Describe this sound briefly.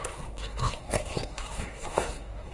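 A person biting and chewing slushy ice frozen in a plastic water bottle.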